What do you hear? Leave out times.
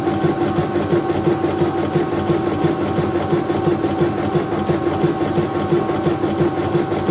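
CNY E900 computerised embroidery machine stitching a design: steady, rapid needle stitching over a constant motor hum.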